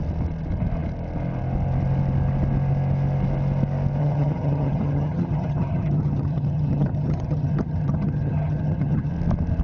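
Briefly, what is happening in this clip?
Citycom scooter's engine running under way, with wind on the microphone.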